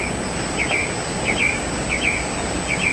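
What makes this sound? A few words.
bird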